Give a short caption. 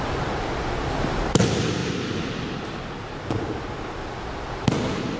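Breakfall slaps on a gym mat as an aikido partner is thrown and lands.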